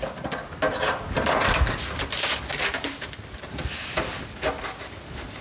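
Thin aluminum sheet being slid and positioned in a sheet metal brake: irregular rustling and scraping of the sheet, with a few light taps against the brake, busiest in the first half and thinning out near the end.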